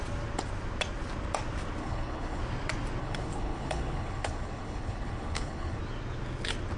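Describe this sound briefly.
A knife hacking open palmyra palm fruit.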